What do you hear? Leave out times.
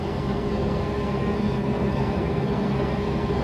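Construction machinery running steadily, a continuous mechanical drone with a constant low hum.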